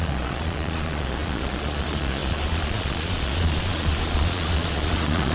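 Large storm waves breaking over and around a pier: a steady, dense rush of surf with a deep low rumble.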